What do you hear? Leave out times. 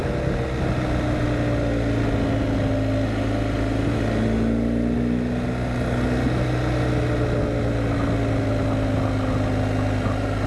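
Motorcycle engine heard from the bike while it is ridden, its revs rising and falling several times through the bends.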